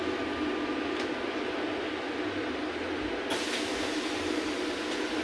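Inside a VMZ-5298.20 trolleybus on the move: a steady rumble and hum of the running gear and road. A brighter hiss joins about three and a half seconds in.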